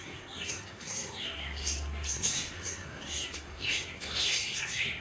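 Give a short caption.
A cage of rosy-faced (peach-faced) lovebirds chattering.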